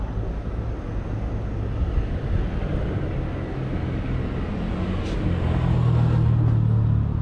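A motor scooter rides up the wet street and passes close by, its small engine hum growing to its loudest about six seconds in, then easing, over a steady wash of street traffic noise.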